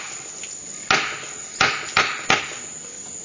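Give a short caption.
Sharp chopping strikes at irregular intervals.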